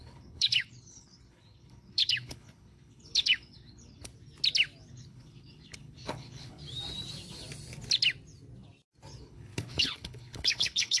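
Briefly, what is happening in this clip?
Ciblek (bar-winged prinia) singing.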